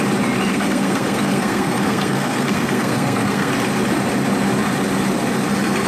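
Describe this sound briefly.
Vertical milling machine running steadily, its spindle cutter cutting into a metal plate and throwing chips.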